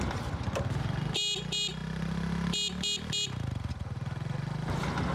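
Small motorcycle engine running at road speed, heard from on the bike. A horn gives two short beeps about a second in, then three more quick beeps about two and a half seconds in.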